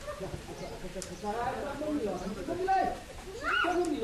ukhrul district Manipur, Indien - village square chingjeroj
village square chingjeroj at morning
[olympus ls1]